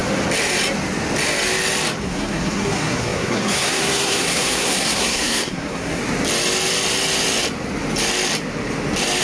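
Workshop noise from industrial sewing machines: a steady machine hum under a hiss that starts and stops every second or two as machines run and halt, with voices in the background.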